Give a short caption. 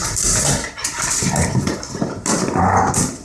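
Two dogs play-fighting.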